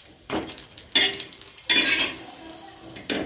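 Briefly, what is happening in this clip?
Steel spatula scraping and clinking on an iron tawa as a frying pea kebab is lifted and turned.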